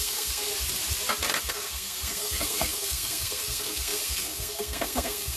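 Shrimp and onion frying in butter in a pan, with a steady sizzle, while being stirred with a silicone spatula; a few sharp knocks of the spatula against the pan stand out.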